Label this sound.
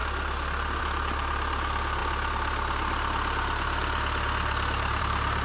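tractor engine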